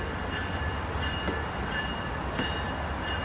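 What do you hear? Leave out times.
Amtrak stainless-steel passenger cars rolling slowly past: a steady low rumble with scattered wheel clicks, over a faint steady high-pitched ringing.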